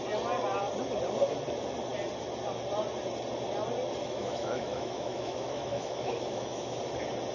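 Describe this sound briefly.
Indistinct low voices murmuring in a room over a steady low hum.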